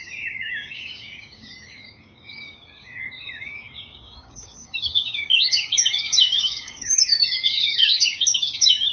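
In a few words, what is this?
birds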